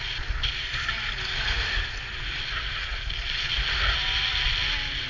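Skis carving and scraping over packed snow at speed, a steady hiss, with wind buffeting the microphone as a low rumble.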